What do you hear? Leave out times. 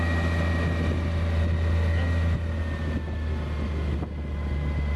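Caterpillar 3126 diesel engine running with a steady high hydraulic whine as the Altec digger derrick's boom is raised.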